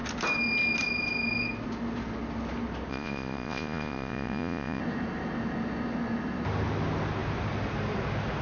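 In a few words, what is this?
camera shutter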